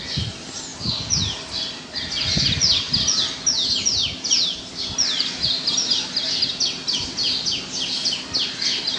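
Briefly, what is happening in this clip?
Birds chirping busily in the background, a quick, continuous run of short downward-sweeping chirps. A few soft low thumps of handling sit under it.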